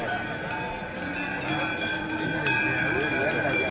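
Cowbells ringing, several steady bell tones overlapping and coming in and out, over a background murmur of crowd voices. The sound cuts off abruptly near the end.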